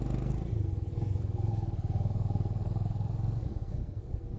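Motorcycle engine running on the move with a steady low, pulsing note. The note falls away near the end as the bike eases off.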